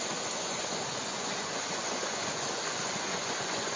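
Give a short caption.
Pond fountain jets spraying and splashing into the water, a loud, steady rushing hiss.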